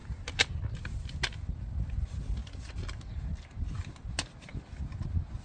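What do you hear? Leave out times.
Scattered sharp plastic clicks and knocks, about half a dozen, as a number plate is handled and slid into a plastic number plate frame camera, over a steady low rumble.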